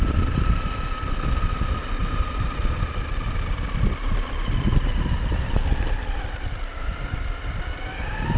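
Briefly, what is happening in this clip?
Electric motor of an RC truck, upgraded with a new motor and ESC, driving over rough dirt. Its whine glides up and down in pitch with the throttle, over a steady rumble and rattle from the chassis.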